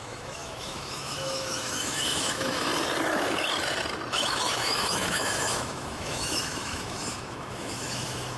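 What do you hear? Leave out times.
Redcat Blackout XTE electric RC truck, run on a 3S battery, driving across dry grass.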